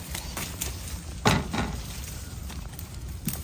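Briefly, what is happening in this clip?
Pomegranate tree leaves and twigs rustling and crackling as a hand pulls fruit from the branches, with scattered sharp snaps.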